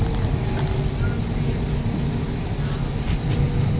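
Steady low rumble of a moving tram, heard from inside the passenger cabin, with a few faint ticks and rattles.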